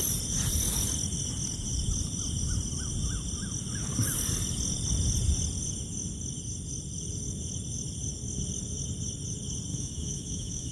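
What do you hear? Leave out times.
Crickets and other night insects chirring in steady high trills at several pitches, with a low rumble underneath.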